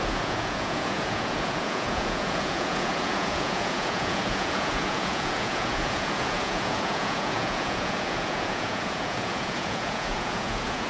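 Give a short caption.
Heavy rain mixed with hail pouring down, a steady dense hiss.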